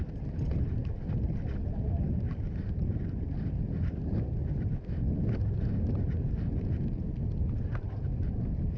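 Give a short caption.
Wind buffeting the microphone of a camera on a moving bicycle, over a steady rumble of tyres on wet paving.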